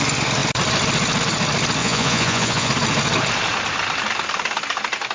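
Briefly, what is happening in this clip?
Jacobs R-755 seven-cylinder air-cooled radial aircraft engine running steadily and turning its propeller.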